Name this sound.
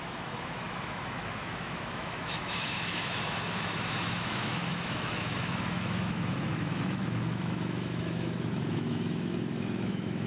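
diesel locomotive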